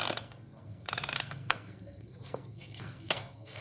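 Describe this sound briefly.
A steel tape measure being pulled out.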